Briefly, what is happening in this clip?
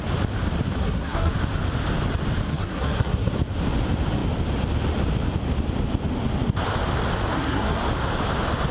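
Bass boat running fast across choppy open water: wind buffeting the microphone and water rushing past the hull in a loud, steady roar.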